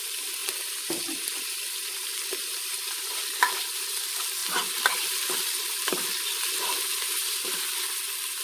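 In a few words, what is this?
frying food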